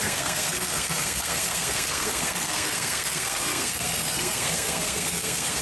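Small waterfall pouring over rocks and splashing into a pool, a steady rush of falling water.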